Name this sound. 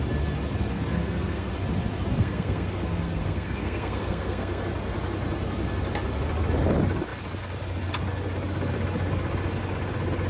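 baggage tug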